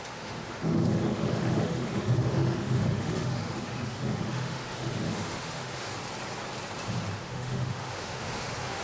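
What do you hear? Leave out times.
Steady heavy rain falling on a flooded street.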